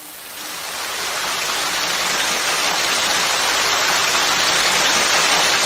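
A steady rushing hiss of water, fading in from near silence over the first two seconds and growing slowly louder.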